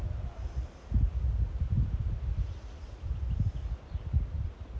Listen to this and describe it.
Soundscapes > Nature
This was recorded in Cornwall on an iPhone 14, Birds, wind and forest atmosphere.